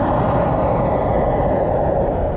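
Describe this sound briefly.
Kingtech K80G2 turbine of a model MB-339 jet passing low overhead.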